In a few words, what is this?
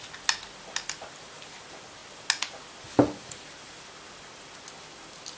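metal parts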